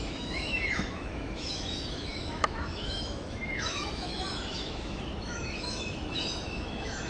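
Birds chirping and calling, with several short calls that slide downward in pitch and a mix of high twittering. A single sharp click about two and a half seconds in.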